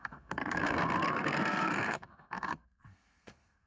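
Something scraped across a wooden workbench: a loud scrape about a second and a half long with a squeak rising in pitch, then two short knocks.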